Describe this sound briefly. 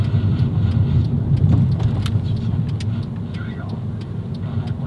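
Car driving: a steady low rumble of engine and tyre noise on the road, with scattered light clicks.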